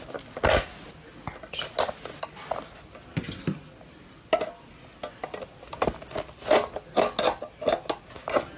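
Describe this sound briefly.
Steel needle-nose pliers clinking and scraping against a metal binder ring mechanism as it is pried apart: a long run of irregular sharp clicks and knocks.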